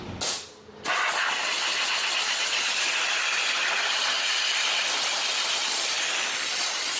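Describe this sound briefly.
MONAIR hybrid steam cleaner's lance spraying a steam and hot-water mix onto the underside of a car bonnet.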